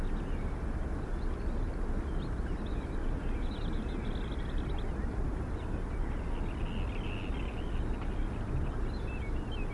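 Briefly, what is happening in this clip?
Steady low outdoor background noise, with faint, scattered high chirps over it.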